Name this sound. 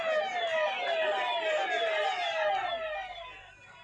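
siren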